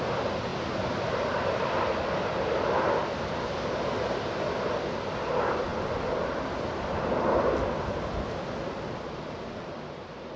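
Jet engines of a Boeing 737-800, CFM56-7B turbofans, running as the airliner rolls out on the runway after landing: a steady roar that fades over the last few seconds and cuts off abruptly near the end.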